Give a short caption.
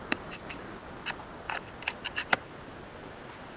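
Irregular single clicks at a computer over a steady hiss of call audio.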